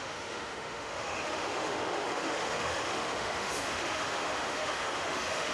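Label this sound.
freight train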